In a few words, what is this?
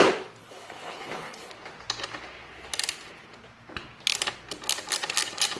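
ratchet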